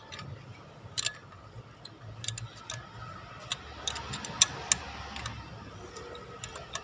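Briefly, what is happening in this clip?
Steel wrench clicking and tapping on the nuts and studs of a new water pump's hub flange as the nuts are worked, in sharp, irregular clicks.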